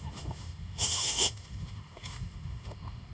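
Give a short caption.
A macaque biting and chewing a ripe papaya close up.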